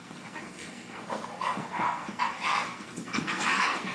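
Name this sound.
dog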